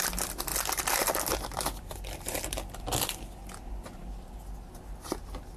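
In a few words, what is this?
booster pack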